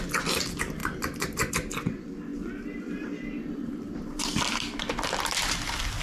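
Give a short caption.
Aluminium foil crinkling and rustling in two bouts of quick crackles.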